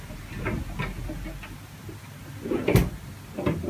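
Several muffled knocks and thuds from a neighbouring flat, coming through the walls and ceiling. The loudest is one sharp knock about three seconds in.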